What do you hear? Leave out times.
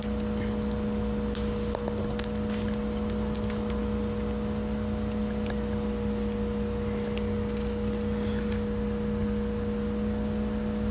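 Steady electrical hum with scattered small clicks and ticks of multimeter probes and a cable connector being handled.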